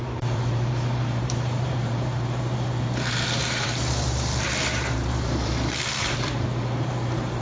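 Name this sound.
electric motor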